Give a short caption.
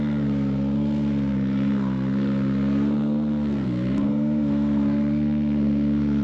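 Snowbike's dirt-bike engine running at high, steady revs under load in deep powder.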